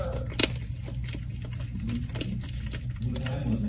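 Prairie dog gnawing a treat held in its paws: scattered sharp crunching clicks over a low steady hum.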